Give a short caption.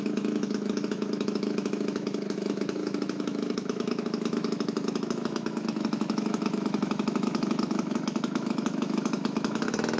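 Engine of a radio-controlled P-40 Warhawk scale model plane running with its propeller turning.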